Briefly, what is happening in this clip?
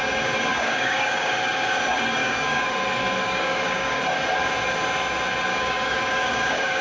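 CNC milling machine cutting into an aluminium block with an end mill: a steady, loud cutting and spindle noise with several constant whining tones.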